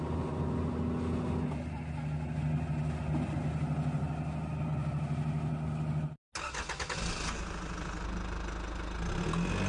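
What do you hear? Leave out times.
Heavy-equipment diesel engines running steadily.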